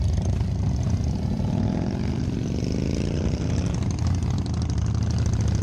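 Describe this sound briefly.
Motorcycle engine heard from the rider's seat, a steady low rumble at low speed.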